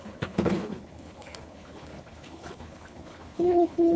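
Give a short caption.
A dove cooing three short, level notes.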